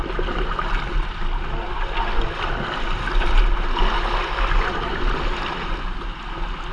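Whitewater kayak paddling on a flowing river: paddle blades splashing in uneven surges and water rushing against the hull.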